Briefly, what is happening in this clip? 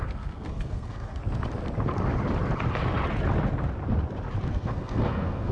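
Wind buffeting the camera microphone over the rumble of mountain bike tyres rolling down a dirt singletrack, with frequent small rattles and knocks as the bike goes over roots and bumps.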